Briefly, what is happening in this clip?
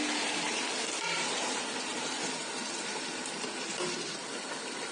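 Chicken pieces and potatoes sizzling in hot oil and masala in an aluminium pot.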